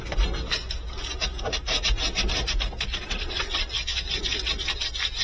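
Irregular scratchy rubbing and scraping as hands work a black sleeved line and a green ring against the refrigerator's plastic liner.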